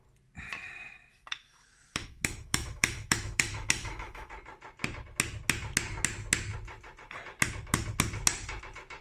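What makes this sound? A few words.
hammer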